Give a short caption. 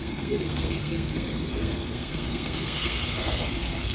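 Meat sizzling on a parrilla grill: a steady sizzle that swells briefly a couple of times.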